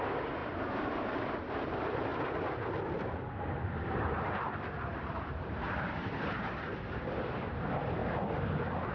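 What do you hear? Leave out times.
Jet engine roar of Blue Angels F/A-18 Super Hornets, each with twin General Electric F414 turbofans, flying past in formation. It is a continuous loud roar whose tone sweeps up and down as the jets pass overhead, with a harsher hiss in the latter part.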